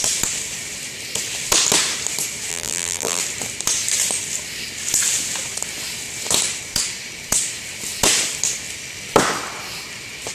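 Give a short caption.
Burning bamboo in a campfire crackling with frequent sharp pops and bangs as sealed bamboo segments burst in the heat.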